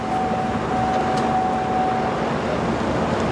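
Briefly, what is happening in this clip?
Steady road and cabin noise inside a moving minivan.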